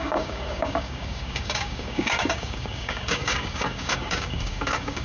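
Stainless steel top panels of a Snow Peak IGT camp table clinking and tapping as they are set into the metal frame beside the burner unit: a series of sharp metal clicks in small clusters.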